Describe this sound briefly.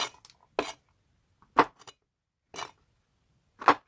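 Kitchen knife cutting mini king oyster mushrooms on a wooden cutting board.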